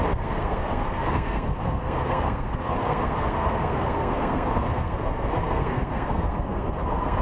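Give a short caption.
Wind rushing over a camera mounted on a hang glider's wing in flight: loud, steady wind noise on the microphone, with a faint steady tone running through it.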